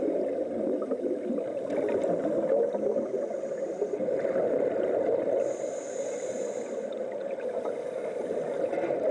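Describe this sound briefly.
Underwater sound on a scuba dive: a steady muffled rush.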